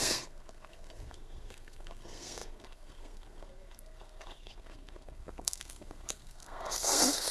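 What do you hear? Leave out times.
Close-up eating sounds of a person chewing spicy instant noodles, with moist clicking chews throughout.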